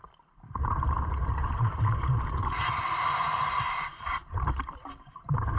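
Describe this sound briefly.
Underwater scuba breathing through a regulator. Each inhalation is a hiss from the demand valve with a steady whistle in it, and each exhalation is a low rumble of bubbles.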